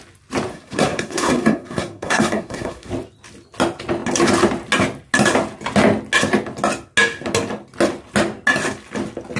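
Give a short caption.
Metal ladle scraping and clinking against an aluminium pot as chopped brinjal and drumstick are stirred into fried tomato and onion.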